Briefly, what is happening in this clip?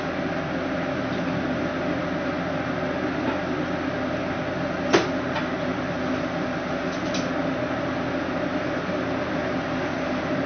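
Steady interior hum inside an HB-E300 series diesel-hybrid railcar, with several steady droning tones from its machinery and ventilation. A few faint clicks and knocks sound from the car.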